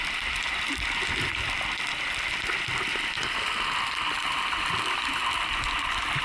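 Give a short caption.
Muffled underwater water noise picked up by a submerged camera: a steady hiss and gurgling, broken by irregular low thumps and bubbling from swimmers moving and kicking beside the boat's outrigger pole.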